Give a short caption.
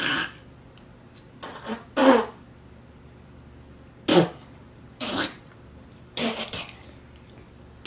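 A boy coughing, gagging and spluttering in short, irregular bursts, struggling to get down a mouthful of Vegemite.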